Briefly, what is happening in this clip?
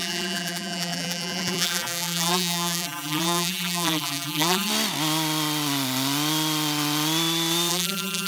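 Two-stroke chainsaw cutting into the base of a large tree trunk, the engine held at high revs under load, its pitch wavering with the cut.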